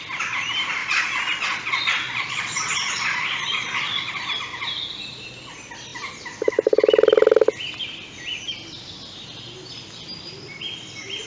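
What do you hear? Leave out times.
Eurasian toad (common toad) calling.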